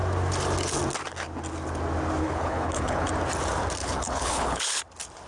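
Small 24 V cordless electric mini chainsaw cutting into a thick branch, its motor running steadily under load with a brief dip about half a second in, then stopping abruptly near the end. The motor is weak for wood this thick and keeps bogging and stopping mid-cut.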